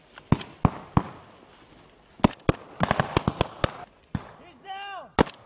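Small-arms gunfire: scattered single shots, then a quick string of about eight shots in the middle, and two more sharp shots near the end. A man shouts briefly just before those last shots.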